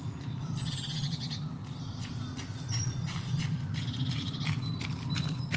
Mile End, Colchester, Essex, UK - Noisy birds in Highwoods Country Park
Birds of various types being rather raucous in the woods. Best listened with headphones.